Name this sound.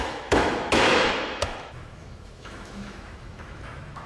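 hammer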